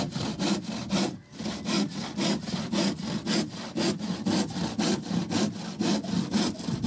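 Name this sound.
handsaw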